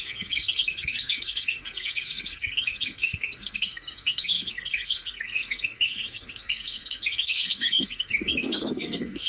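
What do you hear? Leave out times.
European goldfinch twittering: a fast, unbroken stream of high chirps and trills.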